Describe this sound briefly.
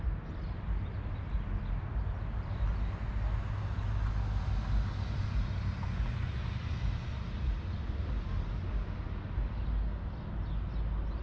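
Wind buffeting the microphone as a steady low rumble.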